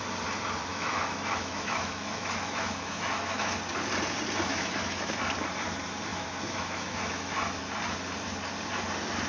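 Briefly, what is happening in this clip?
Wet concrete being poured from a pail into a steel column form around the rebar, over a steady engine hum.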